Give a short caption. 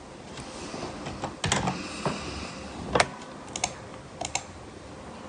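Typing on a computer keyboard: quick irregular runs of key clicks, with short pauses between the runs.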